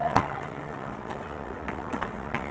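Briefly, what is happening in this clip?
A basketball bouncing on an outdoor court: a string of irregular sharp thumps over a steady low background noise.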